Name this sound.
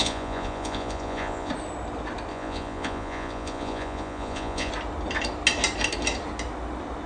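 ratchet wrench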